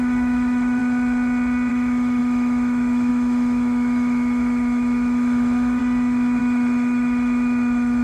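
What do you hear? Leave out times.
Bixler v1.1 RC plane's brushless electric motor and pusher propeller running at a steady cruise throttle, heard on board as a constant buzzing whine that holds one pitch.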